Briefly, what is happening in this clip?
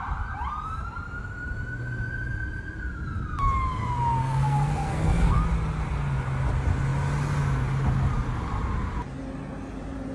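Emergency-vehicle siren wailing in slow rising and falling sweeps over a low, steady traffic rumble.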